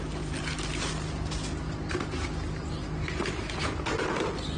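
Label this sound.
plastic bag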